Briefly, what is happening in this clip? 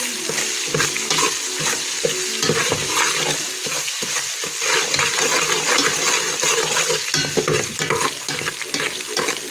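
Ginger-garlic paste frying in hot oil in a metal pot.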